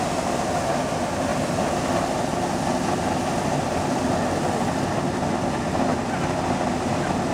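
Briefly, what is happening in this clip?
Wheat flour milling machine of the bran-and-core separating type running: a steady, even mechanical drone from its motors, mill and air-conveying fans.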